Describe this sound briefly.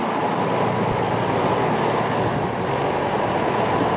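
Massey Ferguson 445 tractor's diesel engine running under working load.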